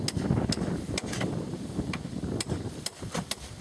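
Hammer blows knocking a few times a second at an uneven pace, over a steady rustle of dry sticks and brush being handled close by.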